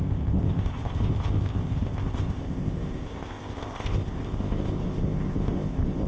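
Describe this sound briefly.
Wind buffeting a helmet-mounted camera's microphone as a mountain bike descends a gravel track, a steady loud rumble with a few light clicks from the bike over stones.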